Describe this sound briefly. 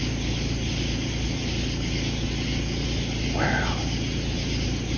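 Steady outdoor night ambience.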